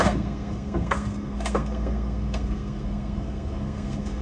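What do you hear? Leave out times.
Knocks and clatter of a battery string trimmer being handled and hung back on a wall rack among other trimmers: a handful of short sharp taps.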